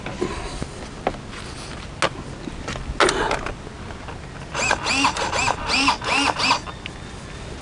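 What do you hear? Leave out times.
Scattered clicks and knocks from handling the plastic hull and hatch of an RC boat, with its motors not running.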